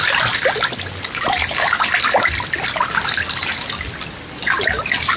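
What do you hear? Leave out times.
Young ducks bathing in a shallow concrete pool.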